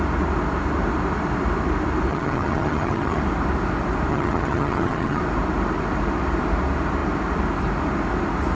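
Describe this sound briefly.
Steady cabin noise of an airliner at cruise altitude: an even, low rush of engine and airflow that does not change.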